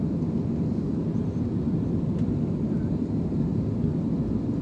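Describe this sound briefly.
Steady drone of jet engines and airflow heard inside an airliner cabin in flight, with a few faint clicks.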